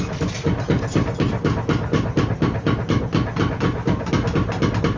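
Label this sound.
power hammer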